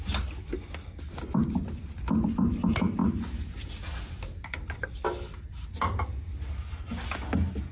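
Rubber fuel hose being cut with a hand hose cutter: the tool's jaws click and snip, with handling of the hose and tools. There is a quick run of sharp clicks about two and a half seconds in.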